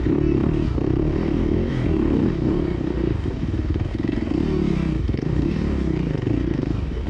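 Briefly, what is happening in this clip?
Enduro motorcycle engine ridden along a single-track trail, its pitch rising and falling constantly as the throttle is opened and closed, with occasional knocks.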